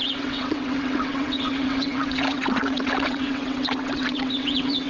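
Small fishing boat on a lake: a steady low hum under birds chirping, with a few light knocks, the sharpest about four seconds in.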